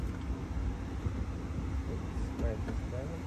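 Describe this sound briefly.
Steady low rumble in a pickup truck's cab.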